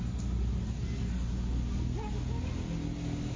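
A motor vehicle engine running steadily nearby, a low, even hum, with faint voices in the background partway through.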